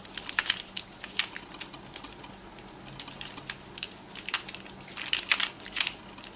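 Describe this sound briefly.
Plastic Pyraminx puzzle being twisted by hand: irregular clicks and clacks as its layers and tips turn.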